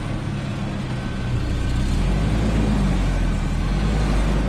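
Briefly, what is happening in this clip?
Toyota Land Cruiser Prado 4x4's engine running steadily under load as it crawls slowly through deep mud.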